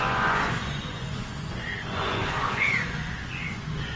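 A cow mooing: one long drawn-out call that fades out about a second in, over a low steady hum.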